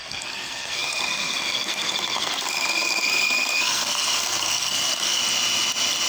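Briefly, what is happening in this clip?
Cordless drill boring an 8 mm hole through welded steel plate.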